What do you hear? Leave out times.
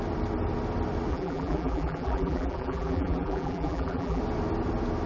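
Car engine and road noise heard from inside the cabin while driving at an even speed, a steady hum with a low rumble.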